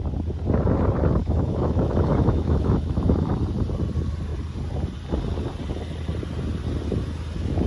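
Wind buffeting the microphone: an irregular low rumble over a steady low hum.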